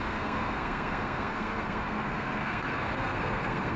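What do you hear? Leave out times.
Steady airflow noise rushing past the cockpit of an Ikarus C42 microlight gliding with its engine off and propeller stopped.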